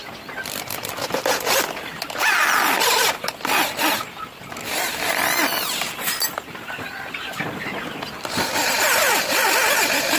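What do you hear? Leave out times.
Handheld electric drill driving screws to fix wire mesh to a metal cage frame, in short runs.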